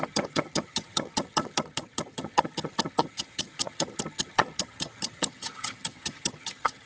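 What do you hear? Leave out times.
Wooden pestle pounding chopped red chilies and shallots in a wooden mortar.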